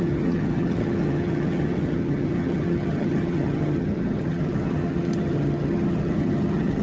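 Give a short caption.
Turbofan engine and airflow noise heard inside the cabin of a twin-engine jet airliner: a loud, steady hum carrying several fixed engine tones, unchanging throughout.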